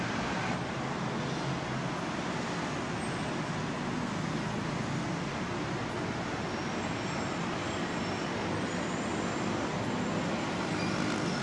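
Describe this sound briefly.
Steady roar of aircraft engines and airport ground noise.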